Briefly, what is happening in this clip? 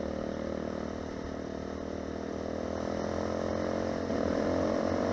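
Lifan 250 four-stroke pitbike engine pulling hard under way, its pitch climbing and falling as the rider works the throttle and gears.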